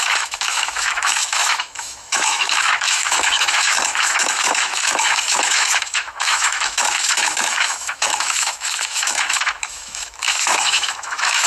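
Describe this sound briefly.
Sheets of paper rustling and being flipped on a desk, a dense run of crinkles and ticks broken by a few short pauses, mixed with the knocks of a self-inking hand stamp pressed onto the pages.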